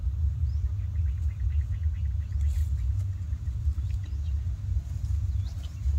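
Outdoor background sound: a steady low rumble, with a few faint bird chirps and a brief fast ticking trill about half a second in.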